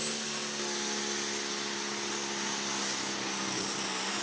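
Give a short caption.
International pulling tractor's turbocharged diesel engine at a low idle.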